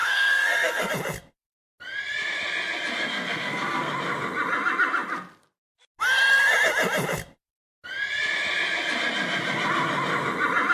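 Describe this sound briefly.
Horses whinnying.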